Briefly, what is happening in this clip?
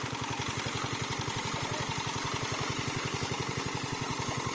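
Single-cylinder diesel engine of a shallow-machine irrigation pump running steadily at a fast, even firing rate, over the splash and rush of the pump's water jet crashing back onto the pond surface. The jet is churning the pond to aerate the water for the fish.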